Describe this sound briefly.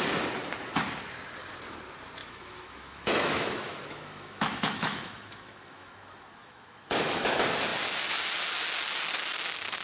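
Fireworks going off.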